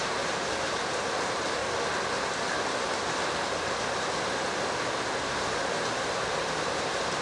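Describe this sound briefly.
Steady, even rushing noise like a hiss of running water, unchanging in level throughout.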